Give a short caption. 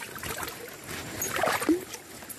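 Shallow creek water splashing and sloshing in irregular bursts as hands work around a wet rock.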